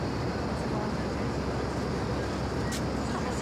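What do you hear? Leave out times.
Steady cabin noise of a moving passenger vehicle: an even drone with a low hum underneath, holding at one level throughout.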